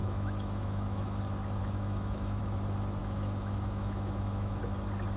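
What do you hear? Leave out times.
Pond tank filter returning water into the tank: a steady trickle of falling water over a constant low hum.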